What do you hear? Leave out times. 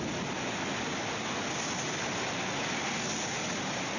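E7 series Shinkansen bullet train passing through a station at high speed without stopping.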